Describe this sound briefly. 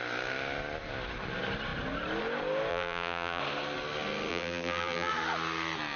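Engines of a 2006 Ford Mustang GT's V8 and a Yamaha TT-R125 dirt bike accelerating hard in a drag race. Their pitch climbs and drops again and again as they rev and shift, and two pitches can be heard crossing.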